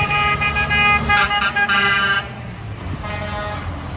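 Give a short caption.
Tow trucks driving past one after another, engines running, honking their horns.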